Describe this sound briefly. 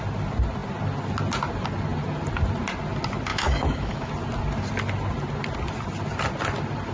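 Handling of a belt-type oil filter wrench in its plastic packet: scattered crinkles, taps and clicks, irregular and short, over a steady low hum.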